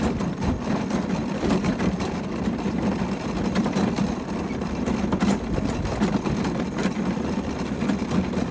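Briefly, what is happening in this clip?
Horse-drawn carriage on the move behind a trotting Hackney horse: a steady rumble of the wheels on a sandy grass track, mixed with hoofbeats and many short clicks and rattles from the carriage and harness.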